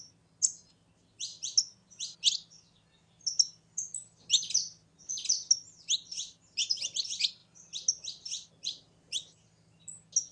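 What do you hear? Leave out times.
Saffron finch singing: a long run of quick, high chirping notes in short bursts, with brief pauses between phrases.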